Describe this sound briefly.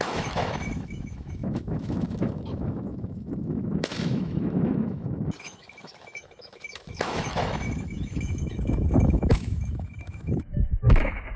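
Shotgun shots fired at flushing game birds: several sharp reports spread through the clip, each with a short echo.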